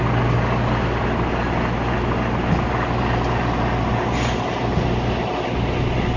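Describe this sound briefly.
Volvo articulated lorry's diesel engine running steadily as the lorry moves slowly past and away.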